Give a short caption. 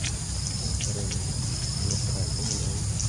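Insects chirring steadily in a high pitch over a low steady rumble, with a few faint clicks.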